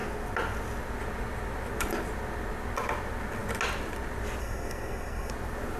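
A few faint, sharp metal clicks at irregular intervals from a Torx driver bit turning in the screws of a TR4 CPU socket retention frame as their threads are started; the sharpest comes right at the start.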